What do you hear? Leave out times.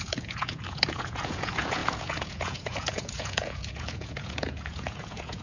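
Two dogs eating dry kibble.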